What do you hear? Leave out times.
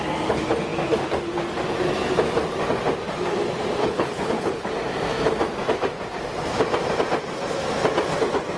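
Tokyu 5050 series (4000 subseries) electric train pulling out of a station. Its traction motors whine and rise in pitch as it gathers speed, and the wheels clack over rail joints, growing louder as the cars go past.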